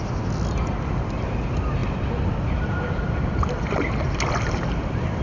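Steady low rumble of wind and river flow on an open riverbank, with a few sharp clicks and knocks around the middle and a couple of brief thin whistling tones.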